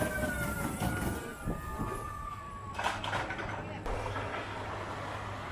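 Small roller coaster train rolling past on its steel track, a low rumble with a whine that falls in pitch, fading over about three seconds. A short hiss follows about two and a half seconds in.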